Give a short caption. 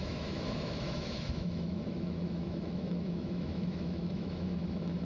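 Jet car's jet engine running at high power with a long blast of flame from its exhaust: a loud, steady roar.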